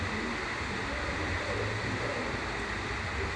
Soundscapes > Urban
Hackney Downs Overground in the rain.
Rain on the roof of Hackney Downs Overground train station. 13/1/26
underground, london, rainambience, field-recording, Overground, roof, tube, londonrain, rain, train